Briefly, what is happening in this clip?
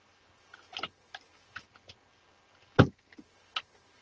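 Computer keyboard keystrokes: a handful of faint, separate key clicks at an unhurried pace.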